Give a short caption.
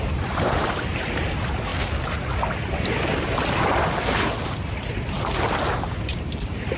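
Water sloshing and splashing in about four swells, over steady wind noise on the microphone, with a few sharp clicks.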